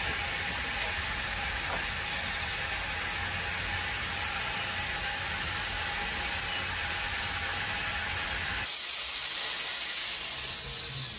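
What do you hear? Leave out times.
Steam escaping with a steady hiss from a live-steam locomotive.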